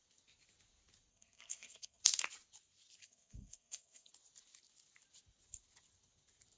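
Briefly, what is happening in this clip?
Clear purple glitter slime being squeezed, folded and stretched by hand: irregular sticky crackles, snaps and peeling sounds.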